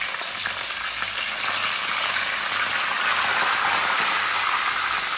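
Whole red snapper and parrotfish deep-frying in hot oil in a cast iron skillet: a loud, steady sizzle of vigorously bubbling oil.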